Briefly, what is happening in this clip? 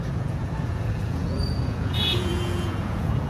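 Steady low rumble of road traffic.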